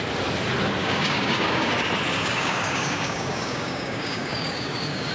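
Kawasaki T-4 jet trainer's twin turbofan engines, a broad jet rush as it touches down and rolls out on the runway. A high whine falls steadily in pitch from about two seconds in.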